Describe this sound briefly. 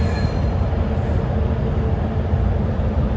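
Heritage diesel locomotives (NSW 47 class and Alco 44 class 4464) running, their engines a steady low drone that grows louder as they come close.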